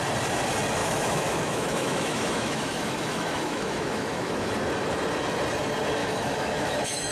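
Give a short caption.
Freight train of tank cars rolling past.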